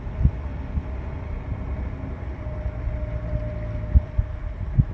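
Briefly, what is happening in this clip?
A boat's motor running steadily.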